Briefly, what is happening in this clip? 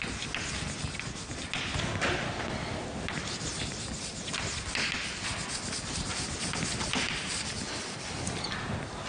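Chalk writing on a blackboard: sharp, irregular taps of the chalk striking the board, with scratchy strokes between them.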